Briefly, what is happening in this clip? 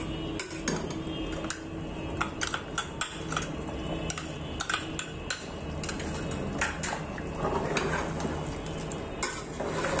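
Metal ladle stirring chicken curry in a metal pot, over a steady low sizzle of the simmering gravy.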